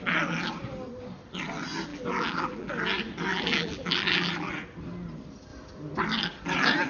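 Two puppies play-fighting and growling in short, repeated bursts, with a lull just after the middle and a louder stretch near the end.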